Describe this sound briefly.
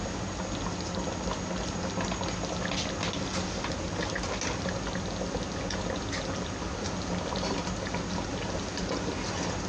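Diced mango simmering in its own melted-sugar syrup in a pan: a faint, steady bubbling and popping, the fruit cooking down into jam.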